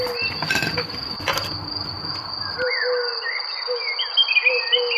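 Steady high cricket trill with birds chirping over it. In the first half there are two sharp clicks and a low background noise that cuts off abruptly about three seconds in.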